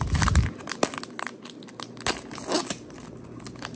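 A foil trading-card pack torn open by hand, its wrapper crinkling and crackling in a run of sharp crackles. A dull low thump sounds at the very start.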